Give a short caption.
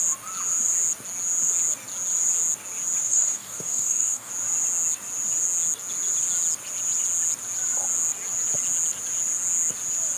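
Insects singing: a high, steady trill that swells and fades in an even rhythm.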